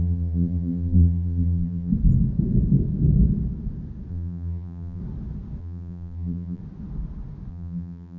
Distant rumbles
Active storm in distance, lots of low rumbles
Olympus LS-12, internal capsules
distant, nature, rumble, storm, summer, thunder, weather